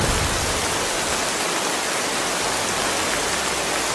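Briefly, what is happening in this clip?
Steady rain falling.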